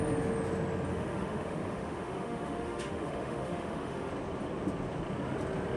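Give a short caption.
A 2003 New Flyer D60LF articulated bus heard from inside the passenger cabin: its Detroit Diesel Series 50 diesel and Allison automatic drivetrain run steadily with road noise.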